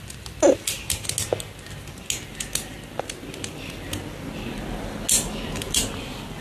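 Small plastic clicks and snaps of a Bakugan toy's hinged panels being folded shut into its ball form: a quick run of clicks about half a second in, a few scattered ones, and the two sharpest snaps near the end.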